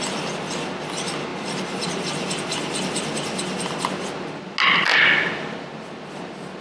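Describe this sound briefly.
Paintbrush mixing paint in the well of a plastic palette: a faint scratchy swishing with small ticks.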